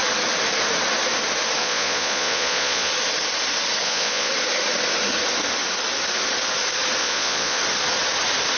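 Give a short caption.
Three-rail model trains running on their track close by: a steady rushing hiss of wheels and motors that does not let up.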